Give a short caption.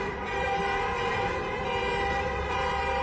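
Many car horns held down together in a continuous, layered honking, echoing off the walls of a road tunnel over the rumble of traffic.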